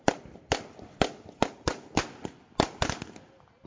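A long string of firecrackers going off on the ground: sharp bangs at an uneven pace, about three a second, with a brief lull shortly before the end.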